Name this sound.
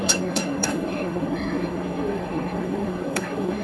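glass bowl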